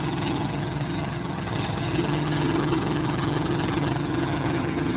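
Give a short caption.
Walk-behind brush cutter's 7 hp Asahi four-stroke petrol engine running steadily while the machine is pushed through thick scrub, its belt-driven blade cutting the brush.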